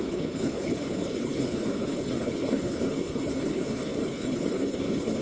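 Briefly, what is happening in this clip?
Steady low rushing noise from the stovetop heating a grill pan of bread rolls.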